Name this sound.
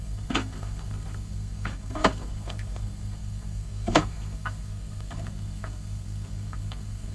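clicks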